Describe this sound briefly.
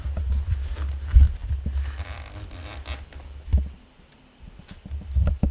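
Unboxing handling noise: the turntable's clear plastic wrap crinkling and its polystyrene foam corners scraping as it is lifted out of the box, over repeated low thumps and bumps.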